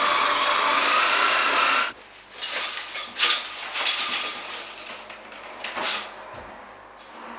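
A steady whirring hiss cuts off abruptly about one and a half seconds in. Then come scattered knocks, rattles and scrapes as someone climbs in through a casement window, the sash and frame clattering.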